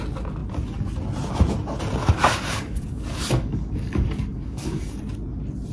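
Cardboard mailer being handled and opened: faint rustling and scraping of cardboard and paper, with a few louder rubs in the middle.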